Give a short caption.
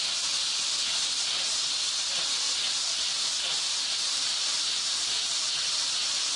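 Mini BOPP tape slitting-rewinding machine starting up and running.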